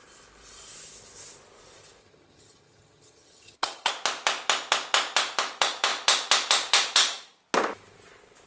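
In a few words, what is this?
mallet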